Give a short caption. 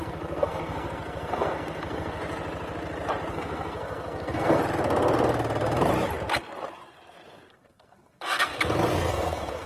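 Motorcycle engine revved in repeated surges as the bike struggles over loose rock with its tyre stuck, settling to steadier low running between the surges.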